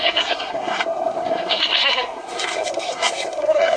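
Goat bleating twice, a quavering bleat at the start and another about two seconds in, over a steady tone.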